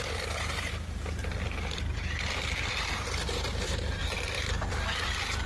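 Toy remote-control stunt car driving over rough asphalt, its plastic wheels scraping and rattling in irregular bursts.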